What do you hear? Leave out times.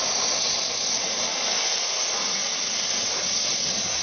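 Ridable live-steam locomotive venting steam low at the front.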